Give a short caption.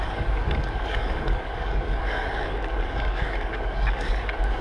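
Wind buffeting the microphone of a handlebar-mounted camera on a moving bicycle: a steady, heavy low rumble.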